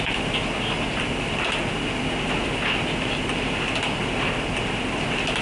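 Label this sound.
clicks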